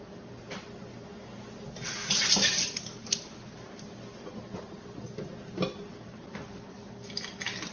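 Cucumbers being packed by hand into glass canning jars in a stainless-steel sink: a few light knocks against the glass and a brief loud rush of hiss about one and a half seconds in, over a steady low hum.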